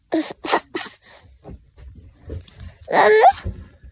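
A young child's voice close to the microphone: three short breathy huffs in the first second, then one longer squealing vocal sound whose pitch wavers, about three seconds in.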